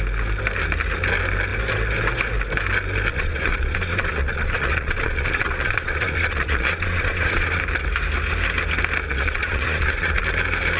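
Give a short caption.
Manco Helix 150 go-kart's 150 cc four-stroke engine running steadily while the kart is driven along, heard close up from on board.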